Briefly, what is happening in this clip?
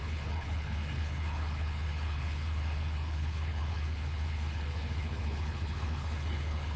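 A car engine idling steadily, loud and low-pitched, with no revving.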